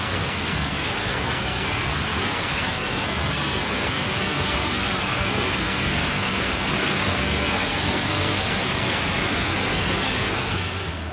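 Water falling steadily from a small artificial rock waterfall into a shallow pool: an even, unbroken splashing hiss that stops suddenly near the end.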